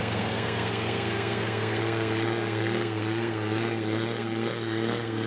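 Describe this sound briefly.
Oliver tractor engine running hard at a steady pitch under full load, pulling a weight-transfer sled.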